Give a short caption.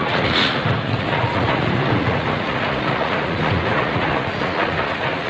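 Heavy rain pouring steadily onto a flooded street, splashing into the standing water, with a few low rumbles.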